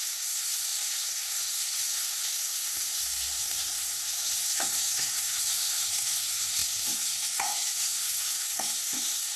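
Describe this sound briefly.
Minced pork frying with chopped garlic in oil in a nonstick wok, with a steady sizzle. A wooden spatula stirs and breaks up the meat, with an occasional knock or scrape against the pan.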